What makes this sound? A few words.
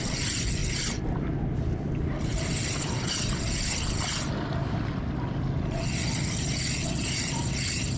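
fishing reel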